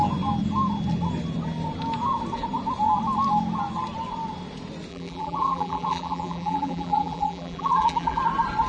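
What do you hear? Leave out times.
Several caged zebra doves (perkutut) cooing, their rolling, trilled coos overlapping in long phrases.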